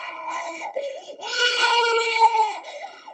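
A toddler crying hard in three long wails, with short sobbing breaths between them.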